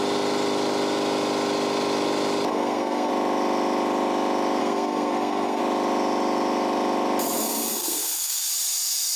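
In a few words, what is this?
air compressor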